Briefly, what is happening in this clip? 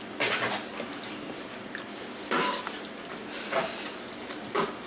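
Metal spoon and fork clinking and scraping against a plate while food is cut and scooped: a string of short sharp taps.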